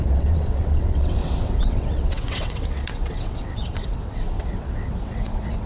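Small birds chirping over wind rumble on the microphone. The rumble eases a little before the middle. A single sharp click comes a little past the middle.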